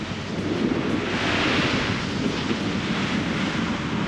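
Wind buffeting the microphone over the rushing hiss of a boat's wake while the boat runs at trolling speed on open ocean. The noise is steady, swells slightly midway, and cuts off suddenly at the very end.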